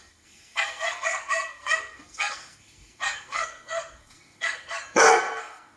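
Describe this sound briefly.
Dogs barking over and over: loud barks come in clusters of two to four, and fainter, higher yaps fall between them.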